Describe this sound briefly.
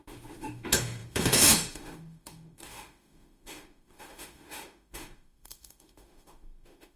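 Halves of a steel circular saw blade being handled on a wooden workbench.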